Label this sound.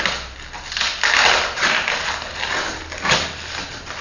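hand work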